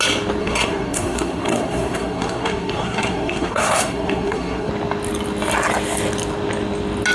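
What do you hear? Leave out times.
Metal spoon scraping and clinking on a ceramic plate as fried rice is scooped up, with chewing in between.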